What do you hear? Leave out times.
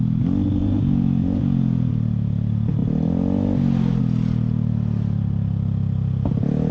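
Engine of a Vespa Primavera scooter bored out to about 200cc with a 66 mm piston, heard while riding: it revs up and eases off again and again.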